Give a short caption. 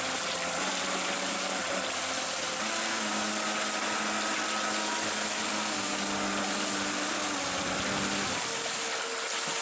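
Electric jet-surfboard drive unit running in a test tub: a brushless motor and ESC whine over the loud rush of the water jet churning the tub.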